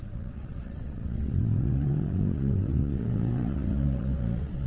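A motor vehicle engine accelerating close by on a street. Its low rumble swells from about a second in and climbs steadily in pitch as it revs up.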